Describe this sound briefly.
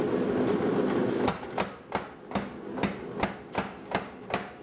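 The motor and flywheel of a 50 lb Little Giant mechanical power hammer running with a steady hum.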